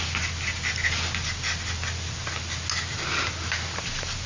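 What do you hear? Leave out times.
Pencil drawing on a paper card: faint scratching strokes in short runs.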